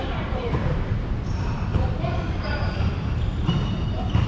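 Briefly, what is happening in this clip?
Volleyball play in a gym: the ball is struck and hits the floor again and again at irregular intervals, among players' scattered voices over a steady low rumble.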